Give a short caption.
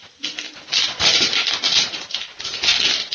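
Panch phoron whole spices crackling in hot mustard oil.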